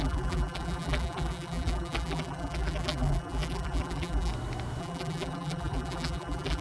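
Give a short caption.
Irregular clicking of keys being typed on the Nokia Surge 6790's slide-out QWERTY keyboard, over a steady low hum.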